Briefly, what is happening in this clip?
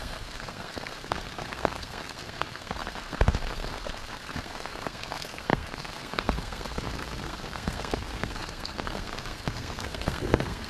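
Steady rain pattering on a surface, a dense haze of noise dotted with many small drop ticks.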